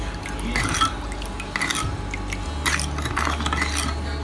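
Metal spoon stirring a vinegar, sugar and chili dressing in a wooden bowl: the liquid swishes and the spoon knocks and scrapes against the bowl in irregular clinks.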